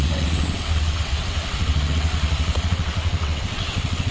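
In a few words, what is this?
engine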